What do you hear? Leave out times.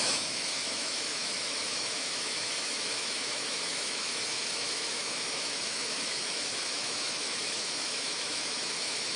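Waterfall: water falling over granite rocks into a pool, a loud steady rushing hiss.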